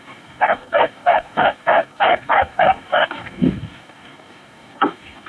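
Red-bellied woodpecker at the feeder making a rapid run of about nine evenly spaced harsh notes, some three a second, then a dull thump. Near the end comes a single sharp knock on the feeder.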